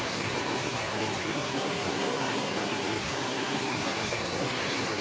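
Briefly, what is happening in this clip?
Fast-flowing muddy floodwater rushing in a torrent.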